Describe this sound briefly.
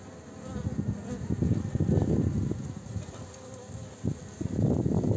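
Bees buzzing in flight, a steady hum with a few overlapping tones. Three spells of louder low rumbling noise come and go.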